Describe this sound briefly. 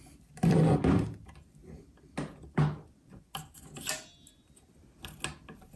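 An antique 16-gauge double-barrel hammer shotgun being worked by hand: its action opened and snapped shut and its metal parts handled, giving an irregular string of metallic clicks with several sharper clacks.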